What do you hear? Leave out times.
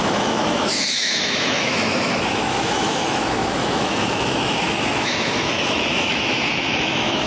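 Several go-kart engines running together, their pitch rising and falling as the karts accelerate and slow around the track. The sound breaks off abruptly a few times and picks up again.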